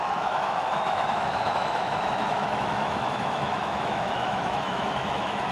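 Large audience in a hall applauding, a dense, steady and loud clapping.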